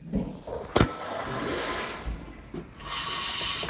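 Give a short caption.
A toilet flushing in a small tiled restroom.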